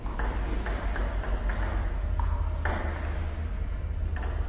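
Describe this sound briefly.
Table tennis ball clicking against paddles and the table.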